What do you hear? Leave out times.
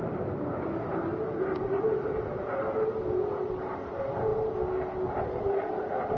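Hawker Hunter F.58A jet flying a display pass overhead.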